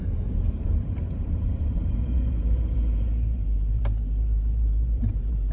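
Steady low rumble of a car's engine and tyres heard inside the cabin while driving slowly on a dirt road, with one brief click about four seconds in.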